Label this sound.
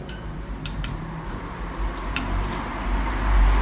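budgie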